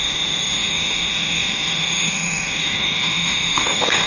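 Steady high-pitched ringing drone in several pitches, with two short clicks near the end.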